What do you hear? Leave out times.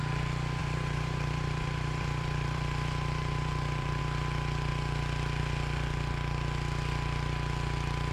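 Troy-Bilt Horse rear-tine tiller's engine running steadily.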